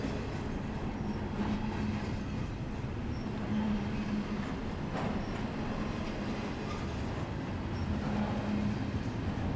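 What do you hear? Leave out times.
Intermodal freight train cars rolling past: a steady, loud rumble and clatter of steel wheels on rail.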